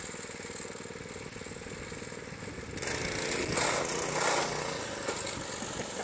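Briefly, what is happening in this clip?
A go-kart's small engine running and revving up and down as the kart drives along.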